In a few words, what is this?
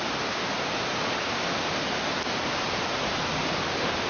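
river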